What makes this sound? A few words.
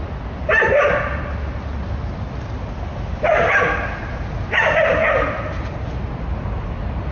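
dog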